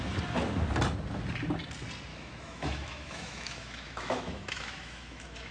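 Irregular thuds and knocks, about half a dozen over several seconds, echoing in a large hall.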